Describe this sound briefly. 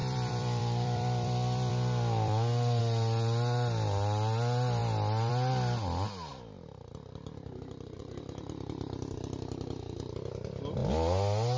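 Chainsaw cutting through wood, its engine pitch sagging and recovering under load.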